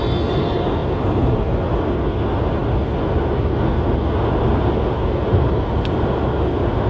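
Steady low road and engine noise heard from inside a moving car's cabin.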